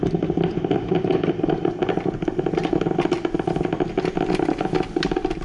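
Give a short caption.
Mr. Coffee drip coffee maker brewing: a dense, irregular run of sputtering clicks and gurgles as the heated water spits through.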